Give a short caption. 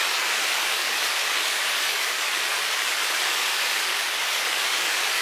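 Steady rain falling, a loud, dense, even hiss with no let-up.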